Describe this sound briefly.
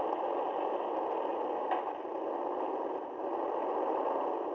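Steady, distorted roar of a demolition derby car's engine and surrounding arena noise, picked up by a cheap onboard camera microphone so it sounds thin and muffled.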